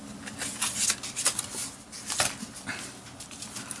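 Paper and cardstock being handled on a wooden tabletop: a few short, irregular rustles and light taps as sheets are moved and slid, over a faint steady hum.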